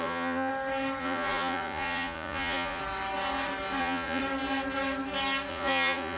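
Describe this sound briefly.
Cement mixer trucks blowing their air horns almost without a break, several horns at different pitches overlapping in long held blasts, over the rumble of the trucks' diesel engines.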